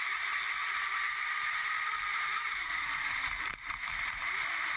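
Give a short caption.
Radio-controlled speedboat running across choppy water, heard from a camera on its deck: a steady rush of water and wind over the hull.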